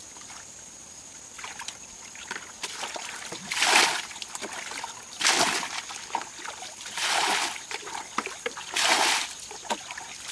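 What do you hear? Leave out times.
Muddy stream water being bailed by hand with a plastic bucket.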